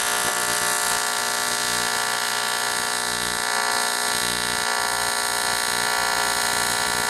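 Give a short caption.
TIG welding arc buzzing steadily while fusion-welding an aluminum lap joint without filler rod. A quieter hum comes first.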